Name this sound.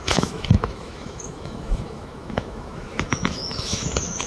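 cicada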